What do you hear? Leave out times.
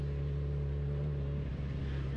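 Kawasaki Z1000's inline-four engine under way, its pitch climbing as it accelerates and dropping back at gear changes.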